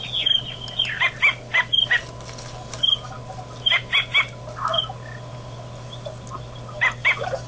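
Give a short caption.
Birds calling in short, sharp notes, often in quick runs of two or three, over a steady low hum.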